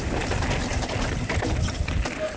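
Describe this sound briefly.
A mountain bike rolling and landing on a dirt trail: tyre rumble on the dirt with sharp clicks and rattles from the chain and frame.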